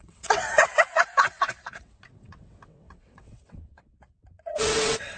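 Two short bursts of TV-static hiss with a steady tone through them, a video glitch transition effect, one at the start and one about five seconds in. Between them comes a quick flurry of clicks and short vocal sounds, then fainter scattered ticks.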